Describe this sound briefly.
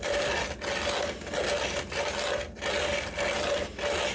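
Cement All and water being stirred with a stick in a plastic cup: a steady run of quick scraping strokes against the cup, over a faint steady hum.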